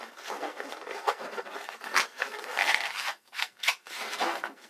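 Latex modelling balloon squeaking and rubbing under the fingers in irregular bursts as a partly inflated round balloon is pinched and twisted to form a small sidewall bubble.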